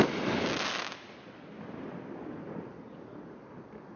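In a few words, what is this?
fireworks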